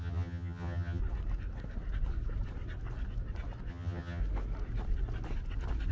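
A dog panting rapidly over a steady low hum.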